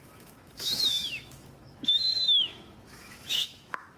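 A person whistling twice, high and shrill, each whistle held and then falling in pitch, to call flying pigeons down onto their perch. A short hiss follows near the end.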